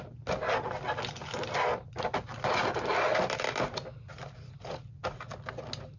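Small plastic figure parts and packaging handled at close range: rustling and scraping, with sharp clicks, the loudest about four seconds in.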